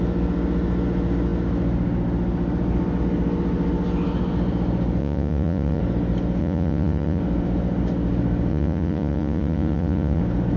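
Steady, even hum of a fishing boat's engine running without change, with a few faint clicks near the end.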